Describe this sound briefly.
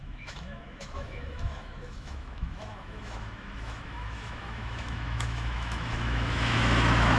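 A motor vehicle driving by on the street.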